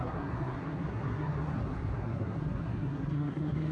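Street traffic: a motor vehicle's engine running, its low hum growing louder near the end.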